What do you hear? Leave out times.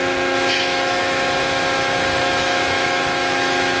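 Hydraulic power unit of a 200-ton four-post down-acting hydraulic press running steadily, a constant hum of several steady tones, as the slide is raised in manual.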